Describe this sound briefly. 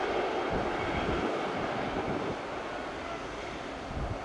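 A freight train hauled by an ÖBB class 2070 diesel locomotive passing close by, its wheels running on the rails.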